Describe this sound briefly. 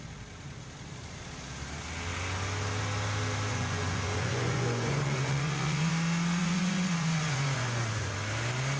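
Toyota Avanza four-cylinder engine idling.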